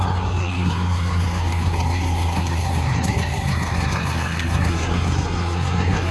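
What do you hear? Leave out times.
Mobile crane's diesel engine running at a steady low drone under load as it hoists a tractor.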